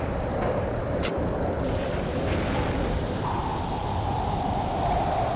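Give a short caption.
Storm wind howling over a heavy low rumble.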